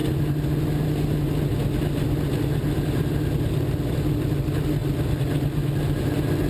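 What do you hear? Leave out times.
Dirt-track sportsman modified race car's V8 engine, heard from inside the car, running hard and steady under racing load, its pitch rising and falling a little through the laps.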